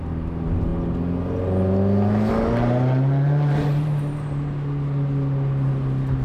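2015 Subaru WRX's turbocharged FA20DIT flat-four with a Tomei Expreme Ti titanium exhaust, accelerating. The engine note rises for about two seconds, then holds a steady, louder drone at higher revs.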